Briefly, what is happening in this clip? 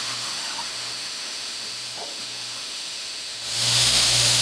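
Construction site machinery.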